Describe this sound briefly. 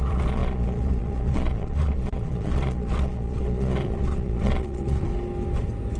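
Bus pulling away from a stop and driving along a street: a steady low rumble of engine and road, with a steady whine and occasional creaks and rattles.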